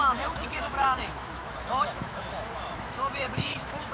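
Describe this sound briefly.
High-pitched children's voices shouting and calling during a youth football game, with a few dull thuds of the ball being kicked.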